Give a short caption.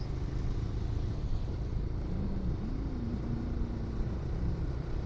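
Steady wind and road rush from a moving motorcycle.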